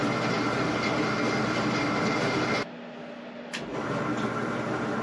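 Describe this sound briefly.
Benchtop drill press switched on with a click, its motor running steadily while drilling pilot holes in steel.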